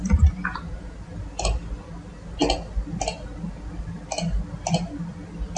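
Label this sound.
computer mouse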